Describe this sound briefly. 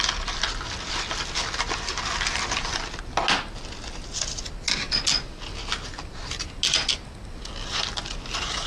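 Organza bag and plastic packets rustling and crinkling as small diamond-painting tools are pulled out, with sharp clicks and taps as small plastic items are set down on a wooden table.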